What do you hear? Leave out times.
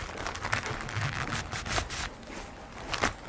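Footsteps on a street, with irregular knocks and clatter over steady street noise.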